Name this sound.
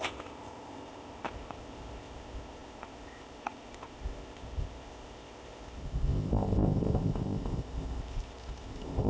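wind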